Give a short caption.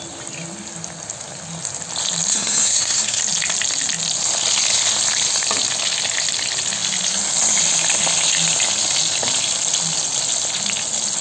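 Tempe slices sizzling as they fry in hot oil in a wok, a steady crackling hiss.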